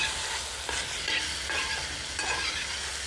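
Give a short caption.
Metal spatula stirring onions and tomatoes sautéing in oil in a metal pan.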